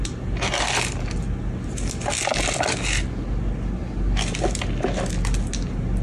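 Handling noise of a Nongshim Shin Ramyun mini cup-noodle cup being picked up and turned over in the hand: short rustles in three bouts, the loudest about two to three seconds in.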